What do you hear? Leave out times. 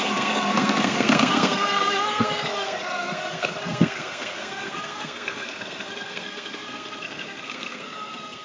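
Child-sized ride-on quad's motor running with a steady whine, fading as it drives away through the snow.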